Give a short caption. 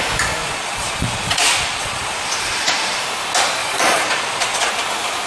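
Light, irregular clicks and taps of sheet-metal repair panels being handled and fitted up against the car's floor and castle rail.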